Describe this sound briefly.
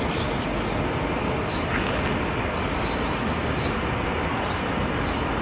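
Outdoor ambience: a steady hum of distant city traffic, with small birds chirping briefly now and then.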